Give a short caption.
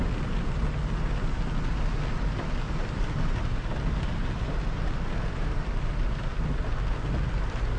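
Car driving on a wet expressway in rain: a steady low rumble of engine and tyres under an even hiss of rain and wet road.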